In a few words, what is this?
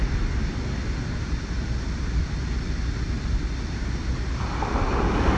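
ocean waves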